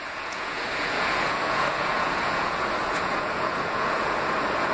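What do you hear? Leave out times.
R160B subway car running, heard from inside: a steady rushing of wheels on rail and car noise.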